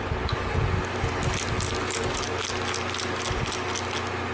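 Micro screwdriver turning out a tiny screw from the CCD plate of a Sony HX50V lens unit: a run of quick, light metal clicks from about one and a half seconds in until a little past four seconds.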